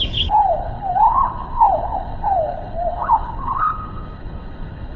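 Someone whistling a wavering tune that slides up and down several times, then holds one short steady note.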